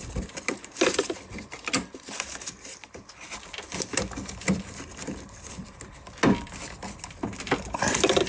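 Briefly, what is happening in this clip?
Hands fumbling to plug a wiring connector into the back of a car headlight assembly: scattered small plastic clicks, taps and rustles.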